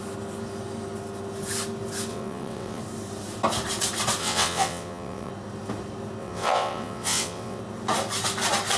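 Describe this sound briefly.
Kitchen work noises over a steady machine hum.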